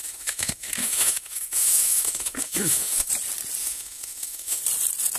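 Dry leaf litter and twigs rustling and crackling as a hand pushes into a pile of sticks and dead leaves, with many quick snaps and crinkles.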